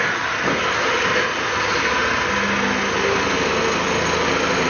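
Electric hand mixer running steadily at speed, its twin beaters whisking egg whites and sugar in a glass bowl.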